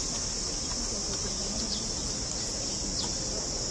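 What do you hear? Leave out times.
A steady, high-pitched buzz of a summer cicada chorus.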